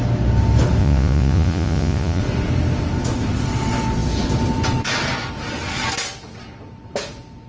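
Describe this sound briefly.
1999 Trumpf V-130 CNC press brake in use: a steady low machine drone with a thin whine over it, and metal clanks as steel sheet is bent and handled.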